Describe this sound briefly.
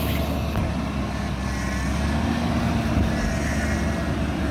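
Range Rover L322 engine running at low revs as it crawls up a rocky trail, a steady low rumble that rises and falls a little with the throttle, with a couple of sharp brief knocks.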